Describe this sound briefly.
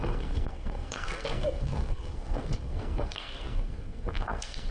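Close-up biting and chewing of a crusty golden-brown bun: irregular crunching and crackling of the crust as it breaks between the teeth, going on throughout.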